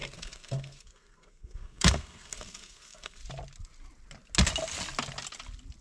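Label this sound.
pickaxe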